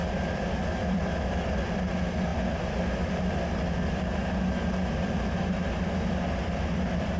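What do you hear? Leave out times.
A steady low mechanical hum, like machinery or a motor running continuously.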